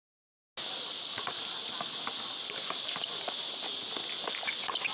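A steady, high-pitched insect drone starts about a second in, with scattered short knocks and squeaks from a basketball game: the ball bouncing and sneakers on the court.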